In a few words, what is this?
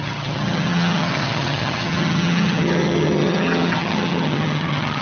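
car engine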